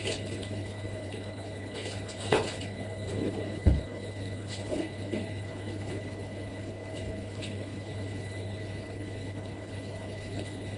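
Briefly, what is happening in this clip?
Steady electrical hum of dental surgery equipment, with scattered small clicks and rustles of instruments and packaging being handled.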